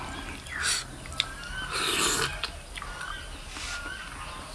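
Eating sounds from a man eating butter chicken by hand: a click of fingers against the metal plate at the start, then mouth sounds of slurping and chewing, loudest about two seconds in.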